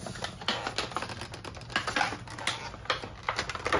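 Plastic packaging and a cardboard card box being torn and pulled open by hand: irregular crackles and sharp clicks of shrink wrap and a clear plastic tray.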